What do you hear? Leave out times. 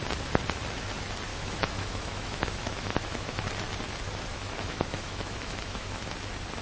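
Steady static hiss with scattered clicks and pops over a low hum, the crackle of old film noise.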